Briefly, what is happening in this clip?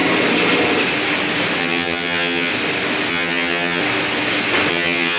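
Texpa automatic flat-sheet hemming and cutting machine running.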